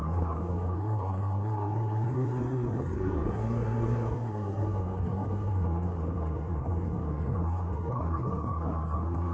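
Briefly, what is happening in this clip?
Dirt late model race car's V8 engine, heard from inside the car at racing speed. It revs up on the straights and eases off into the turns.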